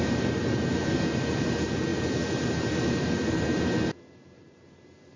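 Astro Pneumatic Euro Pro HE spray gun spraying automotive base coat at about 25 PSI: a steady rush of air hiss that cuts off suddenly about four seconds in.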